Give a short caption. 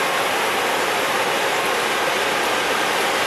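Steady rush of flowing river water, an even hiss-like noise with no breaks.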